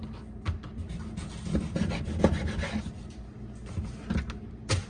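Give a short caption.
Chef's knife cutting through skin-on striped bass fillets on a plastic cutting board: rasping, scraping strokes through the skin, with a few sharp knocks of the blade or fish on the board.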